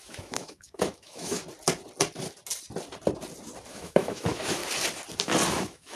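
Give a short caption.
Plastic film and bubble wrap crinkling and tearing as they are pulled off packed furniture panels.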